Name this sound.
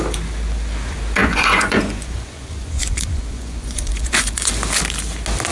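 plastic bag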